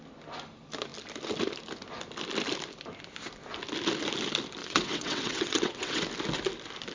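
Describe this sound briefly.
Clear plastic film crinkling and tearing as it is stripped off a new wooden steamer basket.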